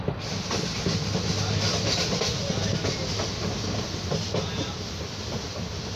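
Passenger train running at speed, heard from inside the carriage: a steady rumble and rush with irregular clacks and knocks of the wheels on the rails, a couple of them sharper.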